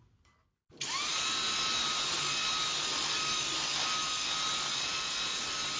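Electric hand mixer switched on about half a second in, its motor spinning up quickly and then whirring steadily with a high whine as the beaters whip eggs and powdered sugar into a foamy mixture.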